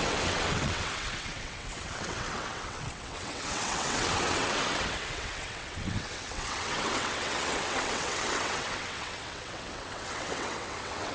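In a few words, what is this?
sea waves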